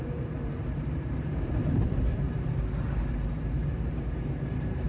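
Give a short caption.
A car driving, with steady engine and road rumble and an engine note that rises and falls. A few sharp knocks break through.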